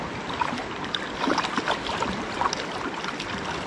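River current flowing and lapping around a wading angler's legs, with scattered small splashes and light ticks.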